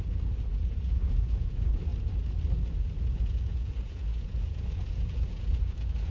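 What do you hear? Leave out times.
Steady low rumble of a car's cabin while driving on a dirt road, tyre and road noise heard from inside.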